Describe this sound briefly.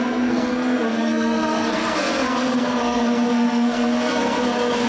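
IndyCar 2.2-litre twin-turbo V6 engines racing on a road course: a steady, loud drone of several cars at once, with overlapping engine notes rising and falling as the cars accelerate and slow through the corners.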